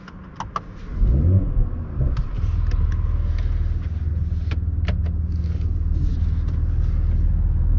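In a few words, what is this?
car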